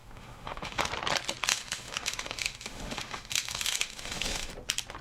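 Thin plastic bag crinkling and rustling in irregular bursts as it is squeezed and shaken to empty cooked sea snails in sauce onto a plate.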